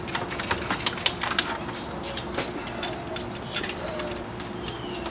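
Scattered light clicks, ticks and rustles of gloved hands handling wires, connectors and metal-shielded parts inside an opened CRT monitor, over a faint steady hum.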